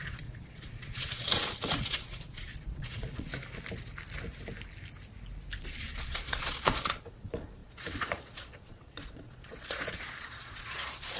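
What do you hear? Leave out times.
Hands squishing, stretching and folding glossy slime packed with foam beads in a glass dish: an irregular sticky crackling and crunching, with many short sharp clicks.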